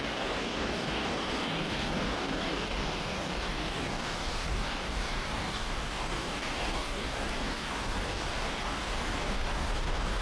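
Steady rushing of a fast-flowing rocky stream, with a low rumble growing stronger near the end before the sound cuts off abruptly.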